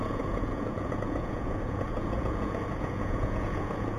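Motor scooter's small engine running steadily at low speed in slow traffic, with road noise and the running engines of surrounding vehicles.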